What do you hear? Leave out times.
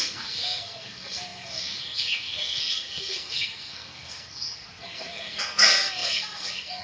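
Birds calling: a continuous chorus of short high chirps and twitters.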